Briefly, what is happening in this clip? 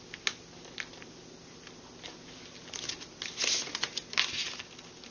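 A sheet of paper being folded and creased by hand.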